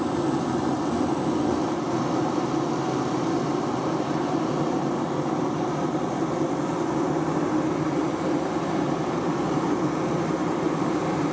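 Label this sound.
jet engine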